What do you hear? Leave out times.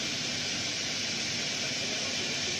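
Steady rushing whir of a running steel wire drawing line and its inverter drive cabinet, with a faint low hum underneath.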